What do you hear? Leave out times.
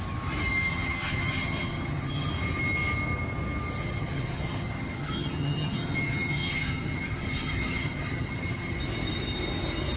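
A long freight train of covered hopper wagons rolling past with a continuous low rumble. High steady squealing tones from the wheels on the rails come and go throughout.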